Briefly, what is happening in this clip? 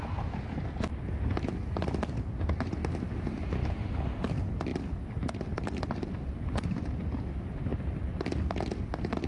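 Aerial fireworks display: a rapid run of booming bursts and sharp cracks, one after another, over a constant low rumble.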